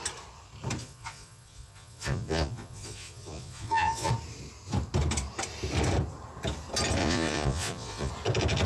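Hand-turned valve seat cutter scraping metal as it cuts the valve seat in a diesel walk-behind tractor's cylinder head: scattered clicks, a sharp metallic clink about four seconds in, and two rasping cutting strokes near the end.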